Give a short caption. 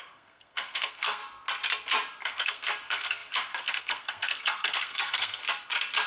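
Hand-pumped 20-ton hydraulic shop press worked in a rapid run of clicks as it forces the rear output bearing off a T50 transmission shaft.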